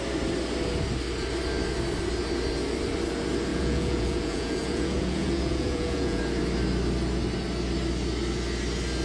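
Arc welding of zinc anodes onto a pier: a steady hiss with a slightly wavering hum beneath. It cuts off suddenly near the end, giving way to a louder low rumble.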